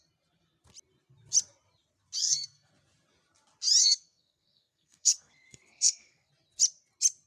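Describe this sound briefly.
Caged male sunbird singing.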